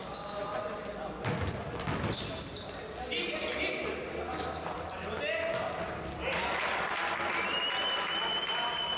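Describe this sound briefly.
Basketball being dribbled and passed on a hardwood-style court in a large echoing sports hall, with repeated ball bounces and players' calls and shouts throughout.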